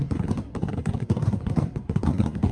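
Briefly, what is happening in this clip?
Loud, dense barrage of firework explosions: rapid, overlapping bangs that run together into a continuous deep rumble.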